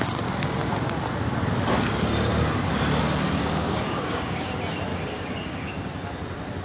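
A passing motor vehicle, rising to its loudest two to four seconds in and then fading. A few sharp splashes on the water come in the first second or so.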